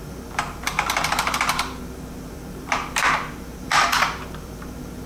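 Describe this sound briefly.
Typing on a computer keyboard in irregular bursts of rapid keystrokes, with short pauses between them.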